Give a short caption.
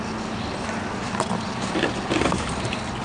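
Puppy splashing water in a plastic kiddie pool.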